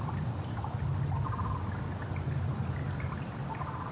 Jackson Marsh State Wildlife Area, Wisconsin, USA - Jackson Marsh - Site of July 2012 fuel pipeline leak
Gurgling creek beneath massive temporary timber roadway, constructed atop frozen marsh. Pipeline leak repair to start this week. The site still smelled of gasoline, of which 54,600 gallons spilled in July 2012. Buckeye LLP owns this line, which runs from East Chicago, Indiana, to Milwaukee and Green Bay. Pipeline contains gasoline, jet fuel, and diesel lines.
Wisconsin, United States of America